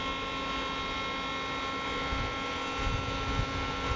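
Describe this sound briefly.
Electric blender motor running steadily with a whining hum, its tone shifting abruptly several times as if switched between speeds.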